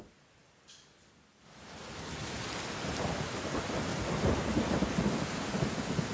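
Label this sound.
thunderstorm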